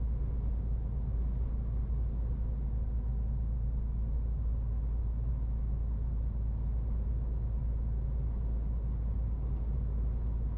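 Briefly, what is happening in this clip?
MAN TGX 18.510 truck cruising on the motorway: its 12.4-litre straight-six diesel engine running with road noise, a steady deep rumble.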